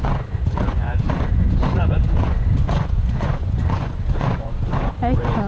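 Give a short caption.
A horse galloping on turf, its hoofbeats striking in a steady stride rhythm, with heavy wind rumble on the helmet camera's microphone.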